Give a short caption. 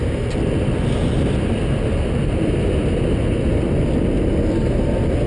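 Steady low engine rumble, with no change in pitch or level.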